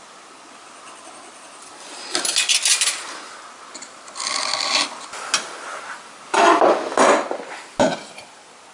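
Pencil scratching lines onto a pine beam along a metal square, in two short strokes, then a few sharp knocks, the loudest about six and a half seconds in.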